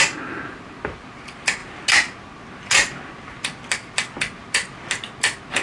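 Out-the-front switchblade's double-spring mechanism clicking over and over as it is worked, the mechanism not working properly. A few sharp clicks spread through the first three seconds, then smaller clicks coming quicker, about three a second.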